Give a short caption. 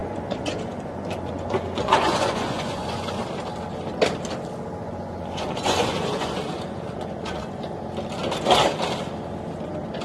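Toy remote-control excavator running.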